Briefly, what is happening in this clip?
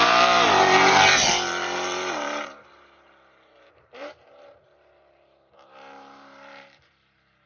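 BMW E92 M3's V8 through a straight-piped Armytrix valvetronic exhaust, approaching hard with its pitch climbing.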